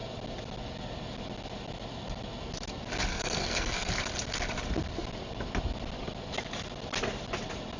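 Hands handling trading cards and their packaging: a stretch of rustling about three seconds in, then a few sharp taps as things are set down, the loudest about seven seconds in.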